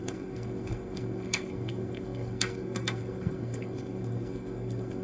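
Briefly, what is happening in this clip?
Spatula stirring ground beef and tomatoes in a stainless steel multicooker pot: faint, scattered scrapes and soft taps against the pot.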